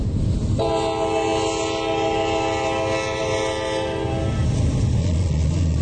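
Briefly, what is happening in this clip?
Norfolk Southern diesel freight train passing.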